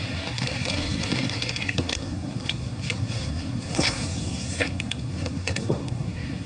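Scattered light ticks and taps of fishing tackle and the kayak's deck as a topwater lure is cast and reeled in, over a low steady background hum.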